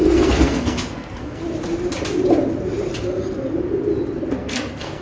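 Several domestic pigeons cooing, their low warbling calls overlapping one another, with a few short clicks in between.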